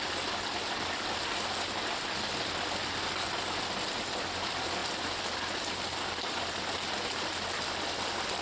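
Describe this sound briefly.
Steady rain falling on trees and foliage, an even, unbroken hiss of rain with no change in strength.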